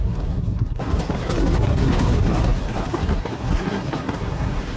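Blue Streak wooden roller coaster train clattering and rattling over its wooden track at speed. The racket comes in suddenly about a second in and is loudest soon after.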